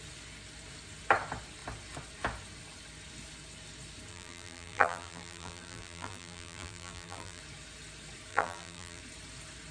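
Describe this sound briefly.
Chef's knife knocking against a plastic cutting board as garlic cloves are cut.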